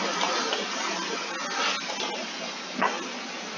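Low, steady hiss of a poor microphone's room tone, with one short click a little over two and a half seconds in.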